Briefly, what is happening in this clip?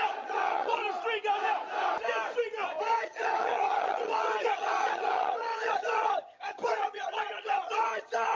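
Drill instructors yelling commands over one another while recruits shout back, a dense din of overlapping male voices.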